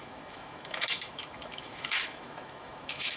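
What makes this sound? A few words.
air rifle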